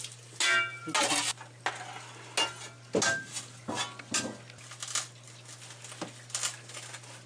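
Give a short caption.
Steel shovel scraping and clinking in wet mud and shallow water, with sloshing and splashing as a plastic bucket is worked down into a flooded sump pit.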